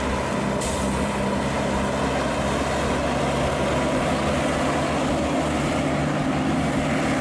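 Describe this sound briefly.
Heavy diesel trucks pulling up a steep grade, engines running steadily under load.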